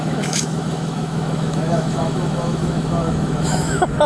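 Steady low hum of an idling vehicle engine, with faint distant voices and two brief clicks, one about half a second in and one near the end.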